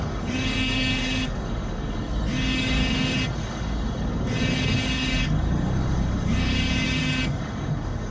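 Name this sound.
warning buzzer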